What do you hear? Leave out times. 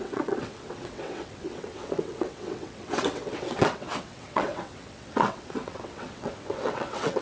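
Handling noises from a box set being rearranged: irregular soft knocks, taps and rubbing as pieces are moved and fitted back in.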